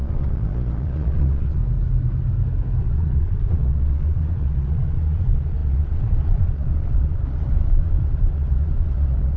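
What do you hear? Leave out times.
A boat's engine running steadily under way: a continuous low rumble with steady engine tones.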